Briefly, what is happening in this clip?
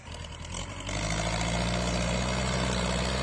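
Belarus tractor's diesel engine labouring under heavy load as it pulls a loaded sand trailer, pouring out black smoke. Its sound swells and falls.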